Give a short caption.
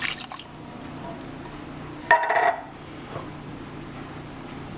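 Chicken broth poured into a slow cooker's crock over raw chicken breasts, splashing and trickling.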